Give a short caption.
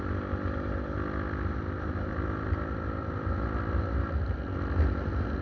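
Motorcycle engine running while riding, with wind rumble on the microphone.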